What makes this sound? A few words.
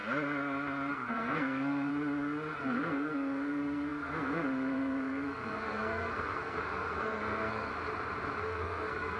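vehicle engine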